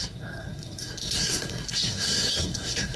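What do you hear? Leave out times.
A person biting and chewing chicken feet.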